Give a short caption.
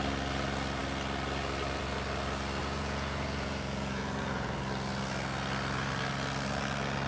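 Sonalika DI 35 tractor's diesel engine running steadily under heavy load while dragging a disc harrow through soil, a constant engine drone with even tones.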